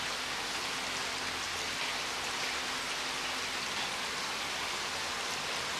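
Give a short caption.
Steady rushing and splashing of running water as supply pipes pour into hatching jars of tilapia eggs and the jars overflow into trays.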